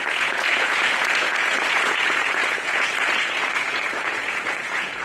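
Audience applauding: many hands clapping, easing off a little toward the end.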